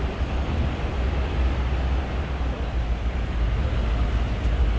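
Steady low rumble and even noise of a vehicle running, without pauses or distinct events.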